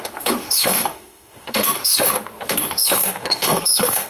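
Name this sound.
machine mechanism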